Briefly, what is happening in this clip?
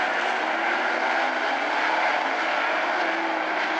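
A pack of 360 sprint cars, 360-cubic-inch V8 racing engines, running at race speed on a dirt oval. Several engines sound at once, their notes rising and falling continuously as the cars lap.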